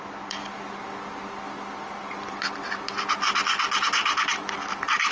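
A hand file scraping the edge of a notch cut into a plastic wall plate's hole, in two runs of quick strokes, about eight a second, that start about two and a half seconds in with a short break near the end. A single click comes just under half a second in.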